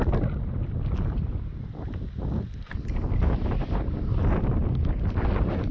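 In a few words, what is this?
wind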